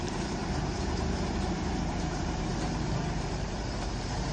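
Hyundai HW160 wheeled excavator's diesel engine running steadily as the machine digs and swings its load.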